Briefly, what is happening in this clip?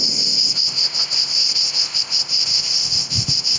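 A steady, high-pitched chorus of insects chirring in a fast, even pulse.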